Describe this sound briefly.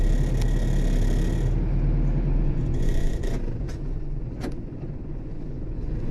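Vehicle engines running nearby: a steady low rumble that swells and fades.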